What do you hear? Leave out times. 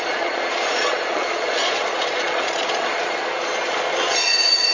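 Norfolk Southern track geometry train, led by a Union Pacific SD70ACe diesel locomotive, rolling slowly past with its steel wheels running on the rails.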